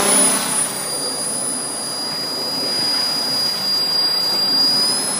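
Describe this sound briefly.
Mini Titan radio-controlled helicopter flying overhead, a high steady whine from its motor and rotors.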